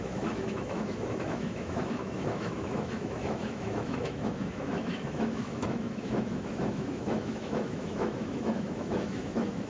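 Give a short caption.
LMS Black Five 4-6-0 steam locomotive working under steam, heard from a carriage it is hauling. Its exhaust beats come in a rapid, even rhythm over the hiss of steam and the clickety-clack of the carriage wheels on the rails.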